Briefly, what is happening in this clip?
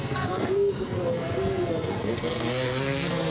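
Dirt bike engines revving, their pitch rising and falling.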